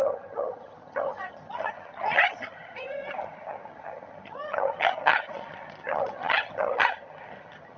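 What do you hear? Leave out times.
A dog barking excitedly during an agility run.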